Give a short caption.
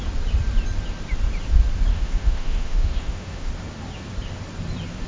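Chickens in the coop peeping, with many short, high chirps that drop in pitch, scattered irregularly. Under them runs an uneven low rumble on the microphone, which is the loudest part.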